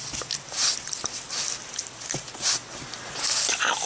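A bulldog tussling with a hand and a cloth, play-biting on carpet: scattered short rustles, clicks and brief breathy noises, with no barking.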